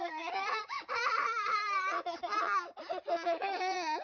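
Small children laughing hard in high-pitched bursts, one after another with brief breaths between.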